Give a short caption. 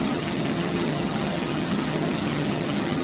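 Steady mechanical hum and rush of a double-deck electric regional train standing at the platform, its fans and ventilation running, in an underground station hall.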